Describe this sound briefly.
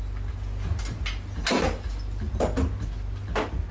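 Scattered clicks and knocks of wiring and parts being handled in a pickup's engine bay during a teardown.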